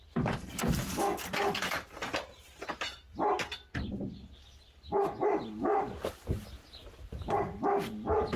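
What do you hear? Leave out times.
A dog barking in quick runs of short, repeated barks, several bouts with pauses between.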